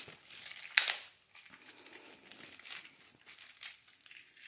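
Small clear plastic bag crinkling and rustling as it is worked open by hand, with a sharp crackle about half a second in, then lighter, irregular crinkling.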